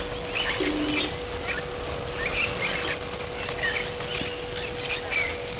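Wild birds calling, many short chirps and whistles overlapping at irregular intervals, over a steady hum.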